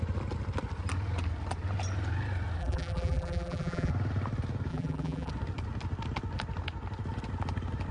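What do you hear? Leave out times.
Hoofbeats of two ridden horses, a grey mare and a bay, moving at a brisk gait on a dirt track: a quick, continuous run of hoof strikes. A steady low rumble runs underneath.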